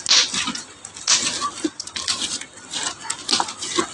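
Hands squeezing and kneading thick glossy slime, giving a run of sharp sticky pops and clicks, the loudest about a third of a second in and others roughly every second.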